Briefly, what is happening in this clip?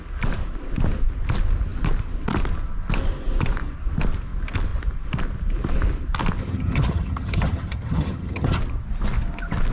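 Footsteps of a person walking at a steady pace on a paved footpath, a regular series of short scuffing steps, over a low rumble.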